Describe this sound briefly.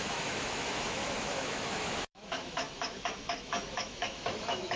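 Steady rush of a waterfall cascading over rock ledges.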